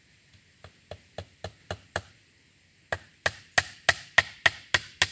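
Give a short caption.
Hammer driving a nail into a wooden board.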